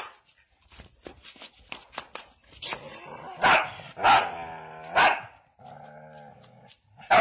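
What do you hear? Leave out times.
Dog barking at a chicken, in sharp single barks, about six in all.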